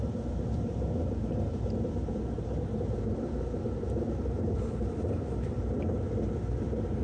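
Hydrotherapy underwater treadmill running: a steady low rumble of its motor and moving water, heard through the water, with a faint steady whine above it.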